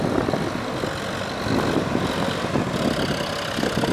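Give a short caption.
Farm tractor engine running as the tractor drives through a flooded, muddy paddy field.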